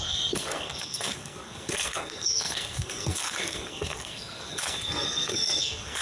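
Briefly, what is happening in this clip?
Footsteps walking along a woodland path, irregular scuffs and steps.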